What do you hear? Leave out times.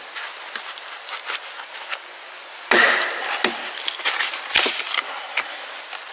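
A blade chopping into wood: a few heavier knocks.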